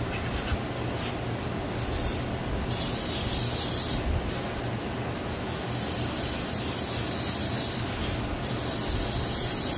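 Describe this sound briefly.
Badger Patriot 105 airbrush spraying clear varnish at about 13–14 PSI.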